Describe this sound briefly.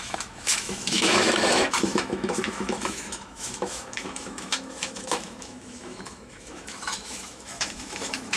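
Hard plastic toy parts being handled: scattered clicks, taps and rustling as the wings of a plastic doll are taken off and new ones fitted by a harness.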